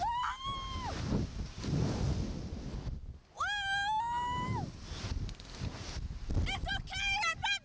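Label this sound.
screaming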